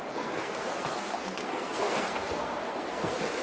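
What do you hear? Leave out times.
Shallow Virgin River flowing and riffling over cobbles in a steady rush, with wind buffeting the microphone in low rumbles now and then.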